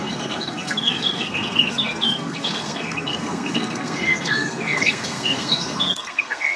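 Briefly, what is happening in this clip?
Small songbirds chirping and twittering repeatedly in short, quick notes over a steady rushing background noise.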